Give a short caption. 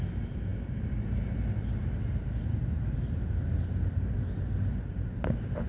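Low, steady wind rumble on the microphone outdoors.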